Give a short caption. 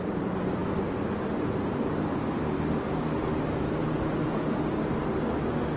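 Box fan running: a steady rush of air with a low hum that wavers slightly in pitch.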